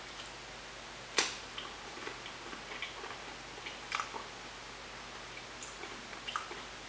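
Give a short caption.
Opening and eating a ration's processed cheese. Scattered soft clicks and crinkles of the pack and mouth sounds.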